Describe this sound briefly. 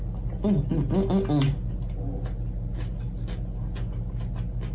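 Close-miked chewing of a crispy fried chicken wing: scattered small crunches and mouth clicks over a steady low electrical hum.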